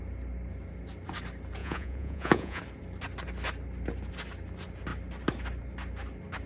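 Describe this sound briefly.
Tennis ball struck by rackets during a rally.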